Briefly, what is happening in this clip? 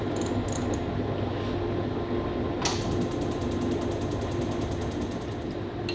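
Steady fan and electrical hum from running workshop equipment, with a few light clicks scattered through.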